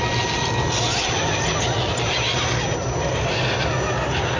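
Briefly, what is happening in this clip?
Electric motors and gearboxes of scale RC crawler trucks whining as the trucks climb.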